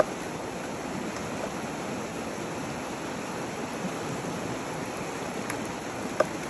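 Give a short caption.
River water flowing and rushing steadily, with a few sharp clicks.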